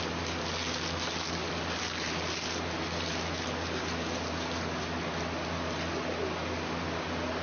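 Paper fast-food wrapper crinkling and rustling for about three seconds, over a steady low electrical hum that runs throughout.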